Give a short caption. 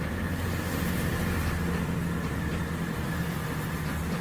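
Great Western Railway class 165 diesel multiple unit pulling away and passing below.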